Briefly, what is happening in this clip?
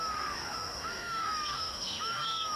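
Tropical forest ambience.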